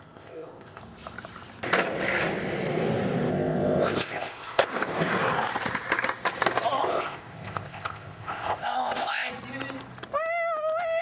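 Skateboard wheels rolling hard over rough concrete, a loud gritty rumble that starts about one and a half seconds in, with sharp clacks of the board. Near the end a skater who has just fallen cries out in one long, held yell of pain.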